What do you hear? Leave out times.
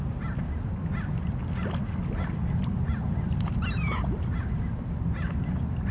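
Gulls calling repeatedly in short squawks.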